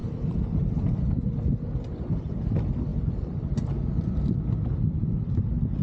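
Wind buffeting the microphone on an open boat at sea: an uneven low rumble, with a few faint clicks about halfway through.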